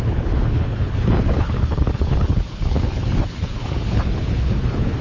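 Wind buffeting the microphone: a loud, steady low rumble with irregular gusty rustle.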